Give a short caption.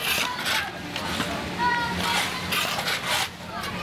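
Voices of people talking amid outdoor street noise, with short scrapes and knocks throughout, consistent with metal shovels working sand.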